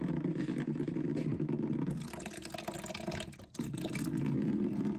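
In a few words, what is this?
power tool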